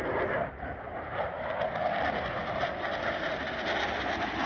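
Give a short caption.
Military jet fighter flying overhead, its engine noise a steady rush that grows gradually louder as it approaches.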